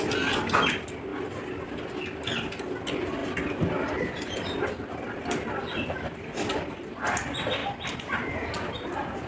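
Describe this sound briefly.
Two people eating biryani with their hands: chewing and lip-smacking mouth noises, with many small wet clicks, and fingers mixing rice on clay plates.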